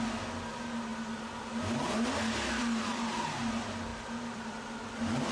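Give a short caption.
Lexus SC400's 1UZ-FE 4.0-litre V8 running just after being started, idling steadily with the hood open.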